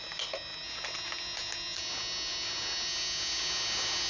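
A steady electrical hum with a high, many-toned whine that slowly grows louder. It follows a few sharp clicks in the first two seconds.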